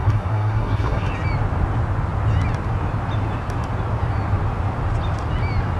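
Short bird calls, several chirps and squawks, over a steady low rumble.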